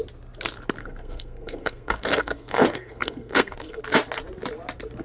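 Foil wrapper of a 2017 Panini XR football card pack being torn open and crinkled by hand: an irregular run of crackles and rustles.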